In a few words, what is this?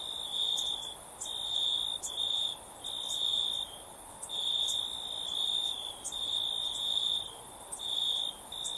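cricket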